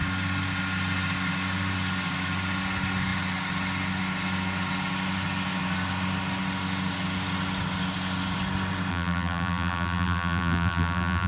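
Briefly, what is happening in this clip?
Tractor engine running steadily under load while mowing hay, heard from inside the cab, with a steady low hum.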